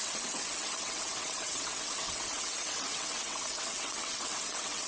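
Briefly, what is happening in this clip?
Pieces of duck frying in hot oil in a kazan.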